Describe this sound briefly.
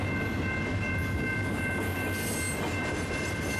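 Double-stack intermodal container cars rolling past at speed: a steady rumble with wheel clatter. Through it, steady high ringing tones hold throughout, which fit the grade-crossing bell ringing.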